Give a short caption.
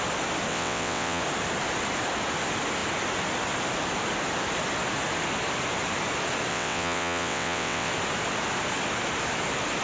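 Steady rushing wind noise over a camera mounted under the wing of a single-engine high-wing light aircraft in flight, with the engine and propeller buried in the hiss. It holds even throughout, with no rise or fall.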